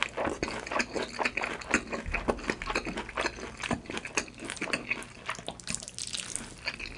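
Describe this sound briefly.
Close-miked eating of a meal of cheesy mi goreng noodles, kielbasa sausage and hash brown: steady wet chewing full of small clicks, with a few louder short bursts.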